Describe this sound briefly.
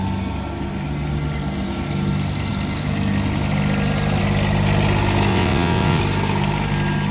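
Yanmar Ke-1 compact 4x4 tractor's diesel engine running steadily as the tractor is driven.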